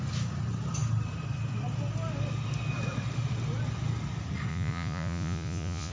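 Steady low rumble of a vehicle engine running, with faint voices in the background.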